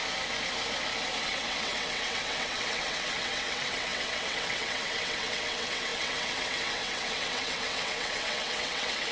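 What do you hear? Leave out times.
Horizontal band sawmill running steadily, its blade cutting lengthwise through a large teak log with an even, hissing noise.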